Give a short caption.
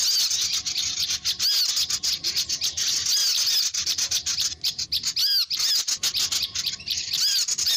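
Small-songbird lure call (suara pikat) played loud: a dense, continuous chorus of rapid, rising high chirps from several small birds calling over each other, used to draw small birds in.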